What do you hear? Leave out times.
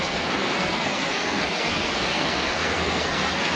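Heavy rain falling steadily: an even, unbroken hiss of a downpour.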